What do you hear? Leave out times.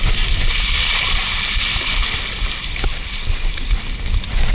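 Mountain bike rolling over a rocky dirt trail, with tyre and chassis noise and wind buffeting the handlebar-mounted camera's microphone.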